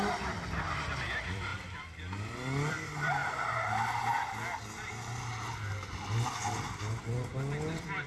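Competition car on an autotest course, its engine revving up and down repeatedly through tight manoeuvres, with tyres skidding and squealing, the squeal strongest about three to four seconds in.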